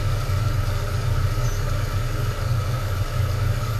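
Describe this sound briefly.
A steady, low engine hum with no sudden events.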